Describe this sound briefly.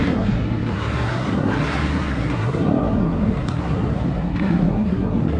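Dirt bike engine heard from on board, its pitch rising and falling again and again as the throttle is opened and shut while racing around a dirt track.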